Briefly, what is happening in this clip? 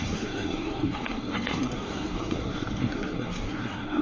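Electric motor and gear whine of a 1/10-scale RC rock crawler, rising and falling in pitch as the throttle changes while it crawls. Its tyres crunch and click over loose stones a few times.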